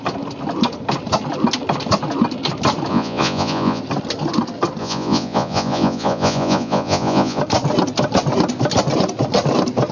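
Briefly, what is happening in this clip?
Old single-cylinder horizontal stationary diesel engine running steadily, its valve gear and moving parts making a rapid, even mechanical clatter.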